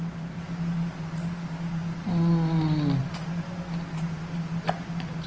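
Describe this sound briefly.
Eating an almond-coated chocolate ice cream bar.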